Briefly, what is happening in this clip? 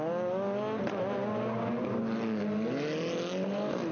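Rally car engines revving hard, with several cars overlapping. The pitch climbs steeply through each gear and drops back at every shift or lift off the throttle, again and again.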